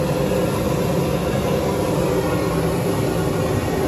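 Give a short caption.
Steady rushing noise of a gas burner running under a wide pan of whole fish deep-frying in oil, with the oil sizzling.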